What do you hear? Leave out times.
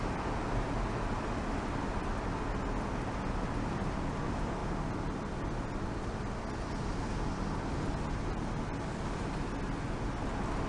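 1970 Chevrolet Monte Carlo cruising at freeway speed: steady engine drone mixed with tyre and wind noise.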